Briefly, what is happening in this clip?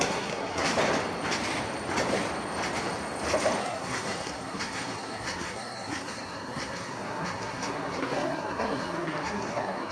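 Freight train's covered hopper and tank cars rolling past, their wheels clacking over the rail joints in an irregular clickety-clack.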